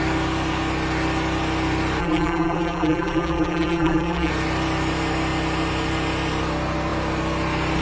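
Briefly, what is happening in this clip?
13-horsepower high-pressure sewer jetter's engine running steadily.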